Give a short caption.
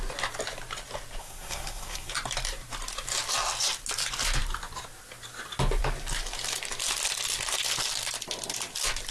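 A cardboard box of baseball cards being torn open by hand, in scattered short rips and rustles.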